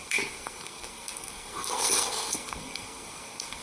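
A person chewing a mouthful of stuffed bell pepper close to the microphone, with soft wet mouth sounds. There is one sharp click shortly after the start.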